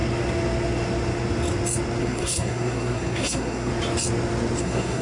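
Large tailor's shears cutting through coat fabric: four short, crisp snips, each under a second apart, starting about one and a half seconds in.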